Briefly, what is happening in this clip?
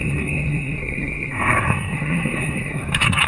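Water and wind rushing past a windsurf board under sail, picked up by a camera on the rig.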